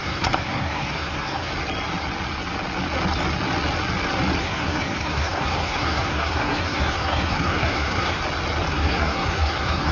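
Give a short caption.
Rain and the running noise of a vehicle driving on a wet road, heard from inside the vehicle: a steady hiss over a low rumble.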